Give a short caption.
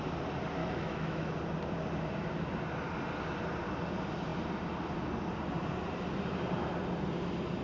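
Jet airliner's engines passing: a loud, steady rush of engine noise.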